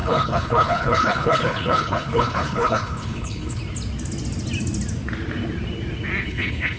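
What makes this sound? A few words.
goose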